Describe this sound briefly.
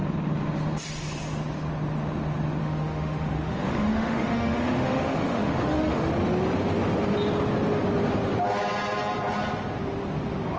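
2021 Seagrave Attacker HD fire engine's diesel running steadily as it pulls out.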